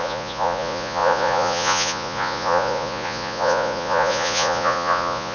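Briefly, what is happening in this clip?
An animal calling over and over, with a few sharp rustles.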